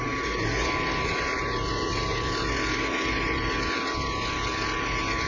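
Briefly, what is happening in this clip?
Benchtop mill-drill running, its 12 mm end mill in an R-8 collet cutting metal plate while the table is fed by hand: a steady high whine over a low hum.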